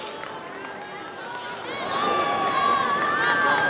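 A crowd of voices murmuring, then shouting and cheering louder from about halfway through, with long held calls over one another.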